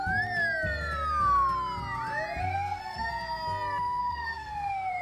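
Several wailing sirens overlapping, each rising and falling slowly in pitch and crossing one another.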